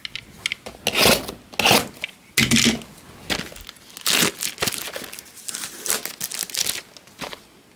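Wrapping being torn and crinkled off a sealed Bowman Chrome trading-card hobby box, in a string of short ripping bursts that stop near the end.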